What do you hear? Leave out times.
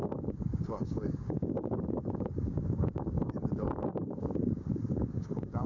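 Wind buffeting the microphone in a steady, heavy rumble, with a man's voice mixed in underneath.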